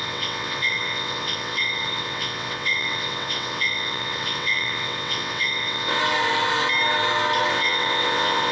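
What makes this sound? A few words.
train horn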